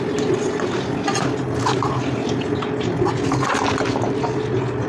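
Small clicks and knocks of kitchen utensils being handled on a counter, with a short cluster of sharper metallic clicks about three and a half seconds in as a pot is handled. A steady low hum runs underneath.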